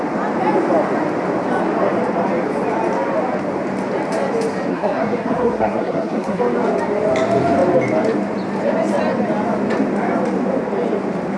Mai Mai traditional healing market, at the braai stalls
A Winter day soundscape at the braai (bbq) stalls, next to the market of traditional healers (witch doctors): cooking fires, discussions over lunch, etc
South Africa, 5 July 2011, ~13:00